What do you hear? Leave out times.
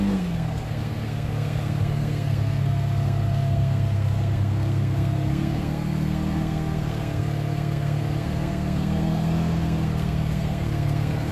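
Polaris General side-by-side's engine running steadily under way on a dirt trail, heard from the driver's seat.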